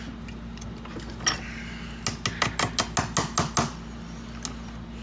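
A quick run of about a dozen sharp metal clicks, six or seven a second, as pliers work a cut-in-half deadbolt latch bolt loose in a steel bench vise, over a steady low hum.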